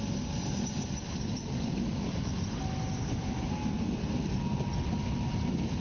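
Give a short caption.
Passenger coaches of a train rolling past close by: a steady, loud rumble of wheels on rails, with short, faint squeals from the running gear coming and going.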